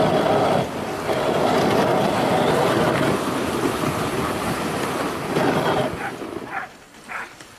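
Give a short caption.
Rushing noise of wind and sled runners over snow as a husky team pulls a dog sled.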